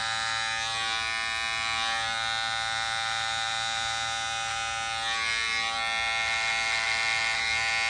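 Wahl electric hair clippers buzzing steadily as they cut through a thick moustache, a little louder from about halfway through.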